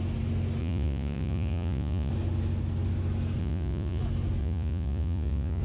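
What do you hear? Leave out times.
A boat's engine runs steadily with a low drone while under way.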